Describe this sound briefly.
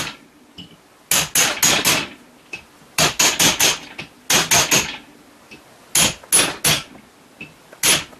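Hammer striking a thin steel strip clamped in a bench vise, bending it over the jaw into a right angle.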